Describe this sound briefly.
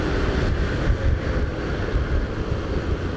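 Motor scooter riding along a street, heard from the rider's helmet-mounted mic.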